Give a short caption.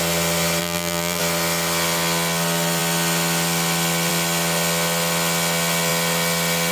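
Hammer drill in hammer mode running at full speed against the agitator bolt of a Maytag Bravos MCT washer, hammering to break the stuck agitator free: a steady motor whine with a dense rattle.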